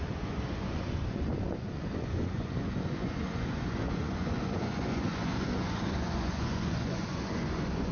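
Steady wind noise on the microphone of a camera moving along a bicycle path, over the sound of road traffic passing alongside.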